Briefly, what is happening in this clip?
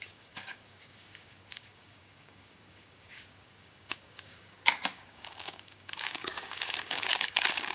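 Thin clear plastic bags crinkling as small plastic figures are unwrapped by hand, in repeated bursts.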